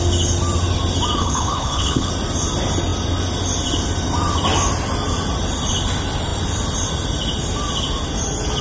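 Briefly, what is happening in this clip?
Rural morning ambience.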